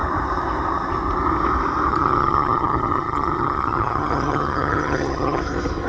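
Propane torch wand burning steadily with a constant rushing noise, its flame held to an iced-up car door to thaw it.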